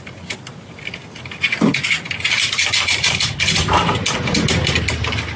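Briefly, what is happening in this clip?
Small metal hardware, nuts, washers and bolts, clicking and clinking as they are handled and fitted through a steel bracket on a Jeep frame.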